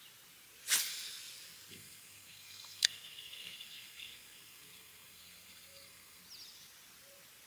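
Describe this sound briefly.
A cast with a baitcasting rod and reel.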